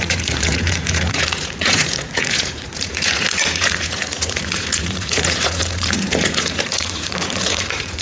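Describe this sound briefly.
Hands squeezing and kneading a lump of foamy, freshly mixed clear slime in a glass bowl of water: a continuous run of wet squelches, pops and crackles. A faint low hum runs underneath.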